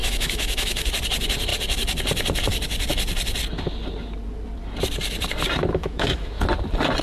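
Fast, even, scratchy rubbing from hands working a set-top box circuit board; it stops about three and a half seconds in. A few sharp clicks and knocks follow as the board and the box's metal chassis are handled.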